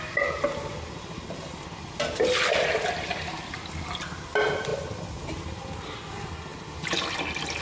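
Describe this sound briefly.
Chicken curry in a large pot, just topped up with water, bubbling and simmering steadily.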